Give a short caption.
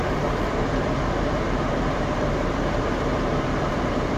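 Two bathroom fan heaters running together with a steady whirring hum, layered with rain, as one unbroken wash of noise.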